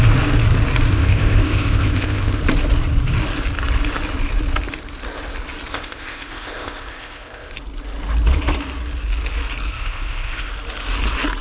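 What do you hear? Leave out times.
Pivot Mach 429 Carbon mountain bike riding rocky singletrack: tyres rolling over dirt and rock and the bike rattling, with a deep rumble and a few sharp knocks.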